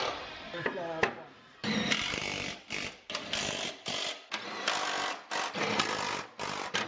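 Power tool running in about six short bursts, each under a second, driving bolts that fasten a new stainless exhaust system under the car.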